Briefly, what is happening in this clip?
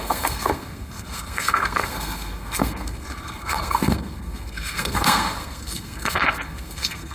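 Paper pages of a thick handbook being flipped by hand.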